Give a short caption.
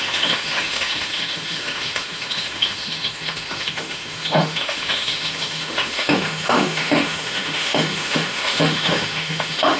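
Food frying in hot oil in a kadhai.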